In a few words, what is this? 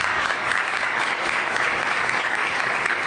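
audience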